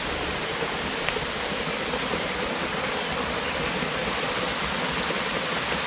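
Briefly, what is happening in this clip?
Rushing water of a river and waterfall, a steady hiss.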